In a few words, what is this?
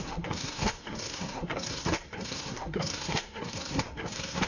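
stationary engine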